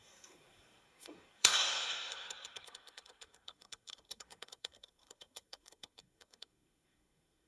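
A sudden loud crash about one and a half seconds in, ringing and dying away over a second or so. Then rapid typing on a laptop keyboard, the keys clicking several times a second, which stops a little over a second before the end.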